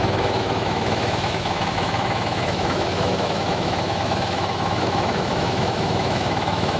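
Small petrol engine running steadily at moderate throttle, driving a portable double-blower rice thresher while rice stalks are fed into its drum.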